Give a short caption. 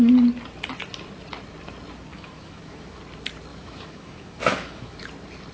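Close-up chewing and mouth sounds of a person eating spicy popcorn chicken nuggets, with scattered small crunches and clicks.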